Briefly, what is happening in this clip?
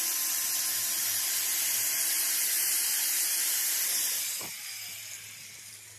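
Angle grinder grinding the teeth of a repaired steel pinion gear to shape, a steady high hiss over the motor's whine.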